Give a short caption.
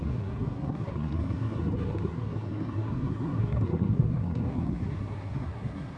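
Motorcycle engine running steadily as the bike is ridden at low speed, heard from the rider's seat.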